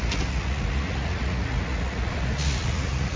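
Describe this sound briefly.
Diesel engines of parked buses and trucks idling together, a loud steady low rumble.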